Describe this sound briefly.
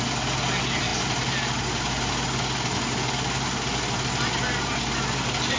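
The engine and machinery of a 1991 Sampo-Rosenlew 130 combine harvester running steadily.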